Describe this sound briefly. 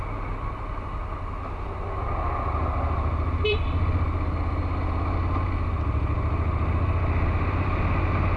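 Steady riding noise from a Honda NC750X DCT motorcycle at city speed: low wind rumble with the 745 cc parallel-twin engine running underneath.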